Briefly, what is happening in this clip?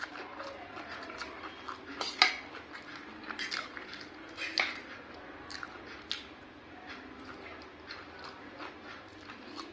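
A person chewing and eating a mouthful of chowmein noodles close to the microphone, with scattered sharp clicks and smacks.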